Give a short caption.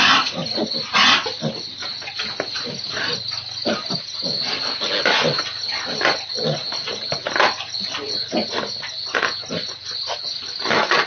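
Piglets eating from a shallow dish: irregular wet chomping, snuffling and knocks against the dish, over a steady high chirring of crickets.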